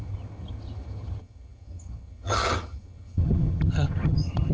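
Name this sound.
sneeze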